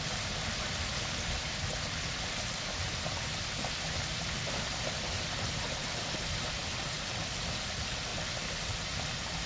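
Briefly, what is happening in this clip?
Flour-coated chicken pieces deep-frying in hot oil in an enamelled cast-iron pot: a steady, even sizzle of bubbling oil.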